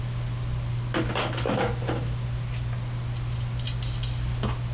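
A few light metallic clinks and clicks as steel rods, nuts and washers are handled and knocked together on a workbench, over a steady low hum.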